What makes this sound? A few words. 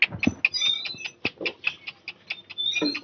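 animal call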